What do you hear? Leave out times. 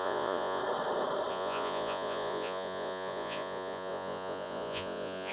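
Steam iron and fabric being handled while a neckline facing is pressed on a pressing ham.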